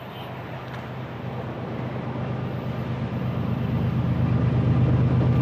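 Diesel freight locomotives led by a GE ES44DC working under power as they approach, a deep engine drone growing steadily louder.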